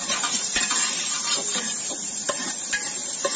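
A long metal ladle stirring chicken pieces in a large aluminium pot, knocking and scraping against the pot about six times at uneven intervals, over a steady frying sizzle.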